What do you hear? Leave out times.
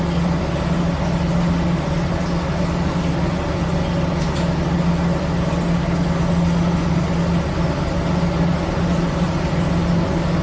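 The ferry's MWM marine diesel engine running steadily, heard from inside the wheelhouse as a deep, even hum that holds its pitch.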